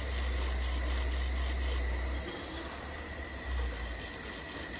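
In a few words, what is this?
laser welder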